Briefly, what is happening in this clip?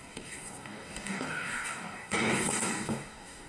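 Kitchen utensils against a mixing bowl: a few light taps.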